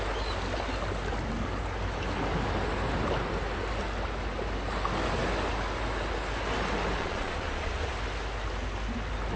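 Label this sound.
waves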